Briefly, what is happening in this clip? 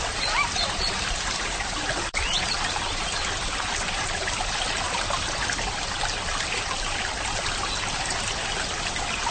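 Steady trickling, running-water noise, like a stream.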